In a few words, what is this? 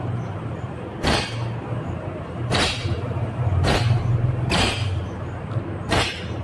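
parakeet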